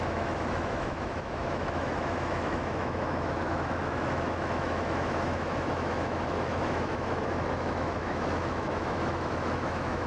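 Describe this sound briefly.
Steady drone of heavy diesel machinery running without pause: the concrete pump truck and the volumetric mixer feeding it, with a constant low hum under it.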